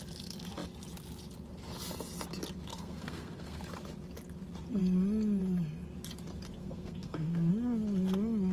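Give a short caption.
Close-up biting and chewing of crispy fried chicken.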